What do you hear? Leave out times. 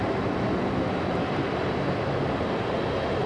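Boeing 767-300 jet engines running as the airliner rolls along a wet runway: a steady rumble and hiss with a thin high whine above it.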